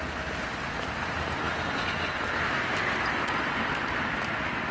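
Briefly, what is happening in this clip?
Steady hum of road traffic.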